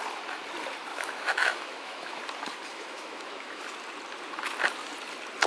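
Small waves lapping and washing against a lake shore: a soft steady wash with a few small splashes.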